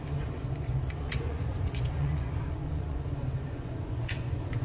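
Light scattered clicks and taps of small phone parts and a screwdriver being handled during phone reassembly, with one sharper click about four seconds in as a finger presses on the board. All of this sits over a low steady hum.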